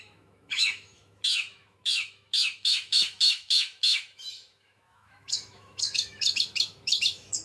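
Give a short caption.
Long-tailed shrike (cendet) singing.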